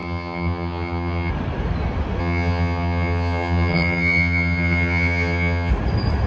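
Train of IC1 passenger carriages with a DSB class EB (Vectron) electric locomotive, running with a steady low rumble. A brief, faint high wheel squeal comes about three and a half seconds in.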